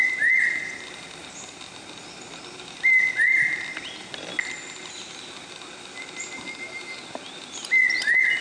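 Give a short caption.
Hawk-cuckoo calling.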